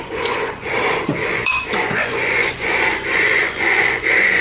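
Rapid, heavy panting breaths, about two a second, from a mouth burning after super-spicy ramen noodles. A metal spoon clinks once against a ceramic bowl a little under one and a half seconds in.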